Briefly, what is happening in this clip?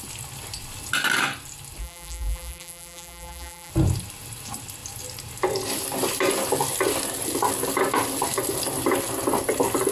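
Chopped onion and garlic frying in olive oil in a pan, sizzling, while a utensil stirs them with many quick scrapes and clicks against the pan.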